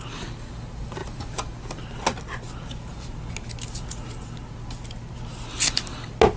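A trading card and clear plastic card holders being handled: faint plastic rustles and light clicks, then two sharp taps close together near the end.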